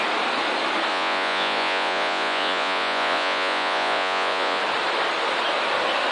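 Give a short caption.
River rushing steadily below, an even noise without pauses, with a few faint ticks.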